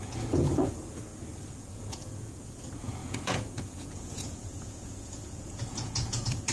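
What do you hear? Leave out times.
Irregular small clicks and taps of tweezers and a metal blade tool working on a phone's exposed circuit board, connectors and frame, with a few sharper clicks.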